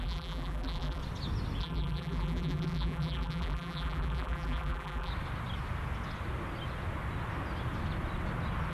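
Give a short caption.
Birds chirping over a low rumble, as outdoor field ambience.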